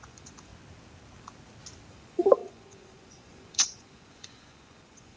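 Scattered computer mouse clicks and keystrokes. A louder knock comes about two and a half seconds in, and a sharp click just before four seconds.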